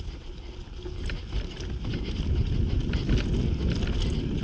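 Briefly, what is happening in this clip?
Mountain bike rolling fast down a dirt forest trail: wind buffeting the bike-mounted camera's microphone over tyre rumble.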